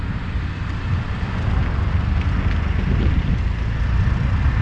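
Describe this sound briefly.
Car driving along a city road: steady tyre and road noise with a low rumble of wind buffeting the camera's microphone.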